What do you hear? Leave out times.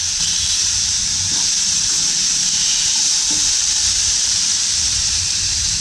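Rainbow runner fillets sizzling steadily in a frying pan as they brown to a crust, with a few faint taps.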